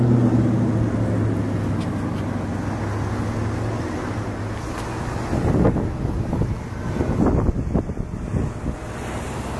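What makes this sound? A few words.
road traffic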